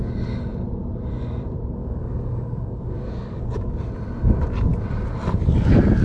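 A steady low engine hum, with rough wind rumble on the microphone growing stronger in the last two seconds.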